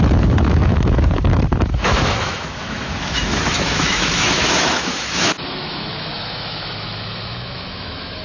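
Loud crashing and rumbling with many knocks for about two seconds, from a raised dump-trailer box hitting an overpass. Then comes a steady rushing hiss of dust and falling debris, which cuts off suddenly about five and a half seconds in. After that, quieter steady street noise with a truck engine's low hum.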